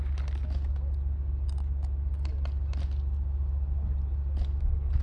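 Airsoft gas pistols and shotguns firing: a scattered, irregular run of sharp snaps, some in quick clusters, over a steady low hum.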